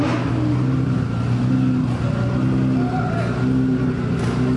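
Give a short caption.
Tuned Nissan GT-R's twin-turbo V6 running loud at low speed.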